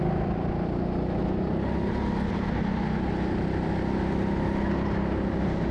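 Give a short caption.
Go-kart engine running steadily at racing speed, its pitch rising and dipping slightly, with the tyres squealing briefly several times.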